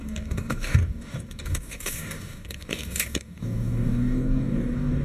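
Light rattling and clicking inside a car. About three and a half seconds in, a steady vehicle engine hum with a low drone starts up and keeps going.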